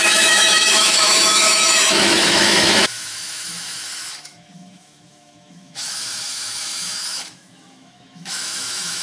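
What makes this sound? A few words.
band saw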